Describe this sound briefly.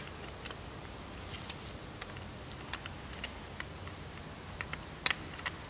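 Light scattered clicks and taps of small metal carburettor parts being handled and screwed together by gloved hands.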